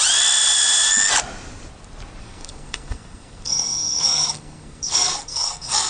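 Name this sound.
cordless drill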